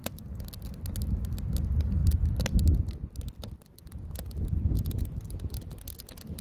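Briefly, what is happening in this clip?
Wood campfire crackling in a metal fire ring.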